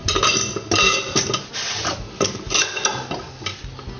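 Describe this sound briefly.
Metal bar clamp clinking and rattling as it is handled and slid into place through the sink's drain hole.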